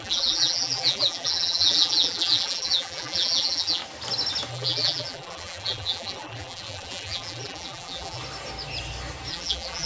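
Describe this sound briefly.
Several young chicks peeping over and over in quick runs of high chirps.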